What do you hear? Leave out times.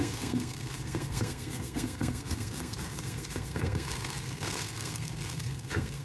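Toothbrush scrubbing rust off an old adjustable wrench in a wet plastic basin, a quick run of scratchy strokes, with the plastic-bag gloves crinkling and a few louder knocks.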